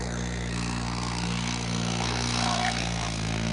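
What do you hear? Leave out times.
Tractor diesel engine running hard at high revs with a steady, loud note while its rear wheels spin in loose soil.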